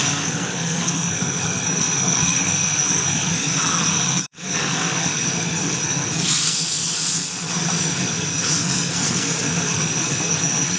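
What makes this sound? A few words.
kitchen equipment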